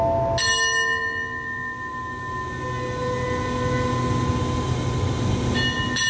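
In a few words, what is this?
station bell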